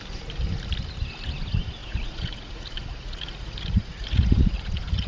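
Black buzzbait sputtering and gurgling as it is reeled across the water's surface, faint under a low rumble.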